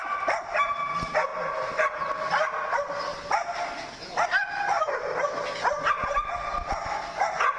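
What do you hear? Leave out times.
Several small dogs barking and yipping almost nonstop in play.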